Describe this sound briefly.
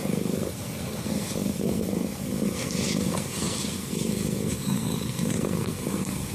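Domestic cat purring: a soft low rumble that swells and fades with each breath.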